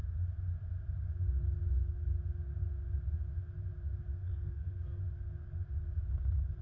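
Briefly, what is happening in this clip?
Steady low rumble inside an Airbus A330-200's cockpit as the airliner taxis on the ground, with a constant hum and a few light clicks and knocks.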